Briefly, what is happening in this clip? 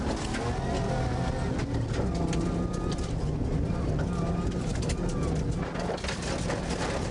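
Suzuki Grand Vitara cross-country rally car heard from inside the cabin at speed on a gravel stage. The engine runs hard, its pitch stepping up and down several times, over steady tyre and gravel noise with frequent knocks and rattles.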